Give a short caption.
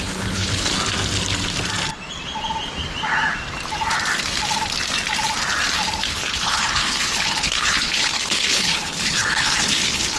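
Water from a garden hose splashing steadily onto plants, soil and tree foliage, while birds call over and over in short repeated notes in the background.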